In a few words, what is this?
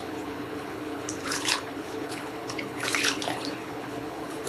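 water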